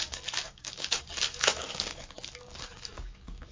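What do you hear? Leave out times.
Foil trading-card pack wrappers being torn open and crinkled by hand, in irregular crackling bursts with a couple of short lulls.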